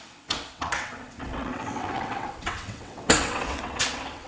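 A few sharp knocks and clicks with rustling between them; the loudest knock comes a little over three seconds in.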